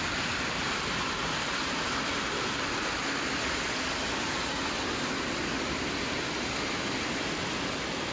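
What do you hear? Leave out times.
ET41 electric freight locomotive hauling a train of open coal wagons, approaching and rolling past.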